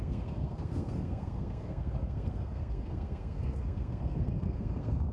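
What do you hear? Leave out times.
Steady low rumble of wind buffeting the microphone, mixed with the distant drone of a vintage biplane's engine throttled back on landing approach.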